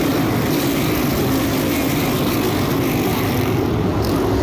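A pack of NASCAR Cup Series cars with pushrod V8 engines, all running hard together as the field races past on a restart. It makes a loud, steady, dense din.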